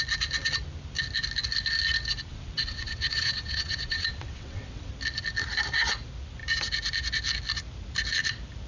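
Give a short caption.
A small hand-held wire brush bit scrubbing the metal chimney of a Zippo lighter insert to clean off stubborn stains: a quiet metallic scratching in irregular bursts of strokes with short pauses between.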